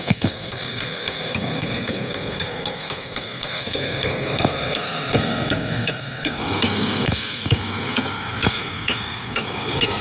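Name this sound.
hammer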